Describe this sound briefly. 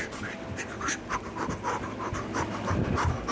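A person panting hard in quick, rhythmic breaths while running.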